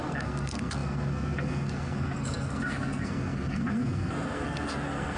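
A vehicle engine idling with a steady low hum, with scattered light clicks and jingles over it.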